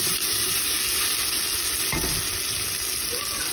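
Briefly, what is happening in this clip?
Onions, garlic and tomato paste sizzling in hot oil in a stainless steel pot while a spatula stirs them.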